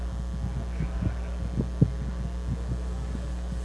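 Steady low electrical hum on the recording, with scattered soft low knocks and thumps, the loudest about two seconds in.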